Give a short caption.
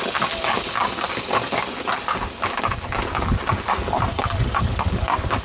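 Hooves of a Quarter Horse clip-clopping on a paved road at a walk: a steady run of sharp hoof strikes.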